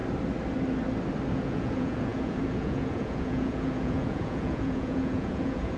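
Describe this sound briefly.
Taiwan Railways passenger cars rolling slowly past on the rails, with a steady hum underneath the running noise.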